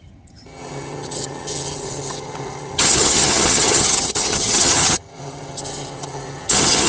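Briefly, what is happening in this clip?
Impact driver with a 10 mm hex socket loosening the tensioner pulley bracket bolts: the motor whirs steadily.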